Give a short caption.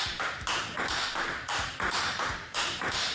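Table tennis rally.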